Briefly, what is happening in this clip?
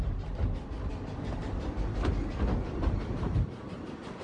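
A narrow-gauge steam train carriage on the move: running rumble and wheel clatter on the rails.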